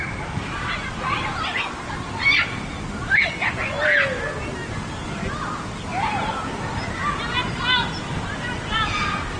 Soundscapes > Urban
Sounds from a busy playground/park whilst walking the dog.